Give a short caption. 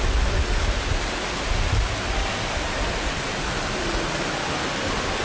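A steady hiss of background noise with irregular low rumbles coming and going; no one speaks.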